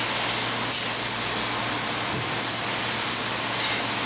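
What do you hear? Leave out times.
TRUMPF laser cutting machine running while cutting sheet metal: a steady hum under a hiss of cutting gas.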